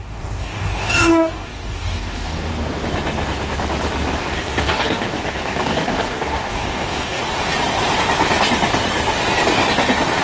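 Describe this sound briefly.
WDP-4D diesel locomotive sounding its horn in two short blasts.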